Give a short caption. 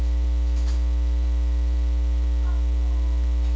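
Loud, steady electrical mains hum on the recording. Faint children's voices come through now and then underneath it.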